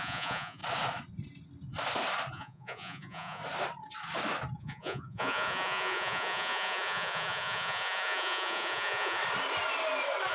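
Stick (arc) welding on a steel grill frame: short, broken bursts of arc at first, then the arc runs continuously from about halfway through.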